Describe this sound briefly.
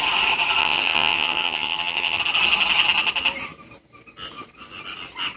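Field frogs calling after rain.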